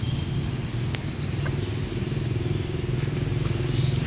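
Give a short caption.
Outdoor ambience: a steady low hum and a constant high insect drone, with a few faint, short high chirps.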